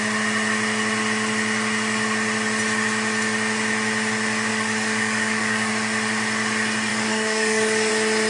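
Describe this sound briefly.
Power XL self-cleaning juicer's motor running with a steady whine.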